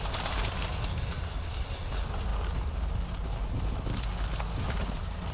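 Wind buffeting the microphone over the rattle and crunch of a small-wheeled bicycle riding fast along a rough dirt track.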